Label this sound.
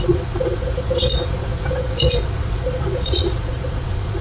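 trackball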